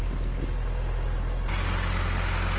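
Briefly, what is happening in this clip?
Tractor engine running steadily and loud.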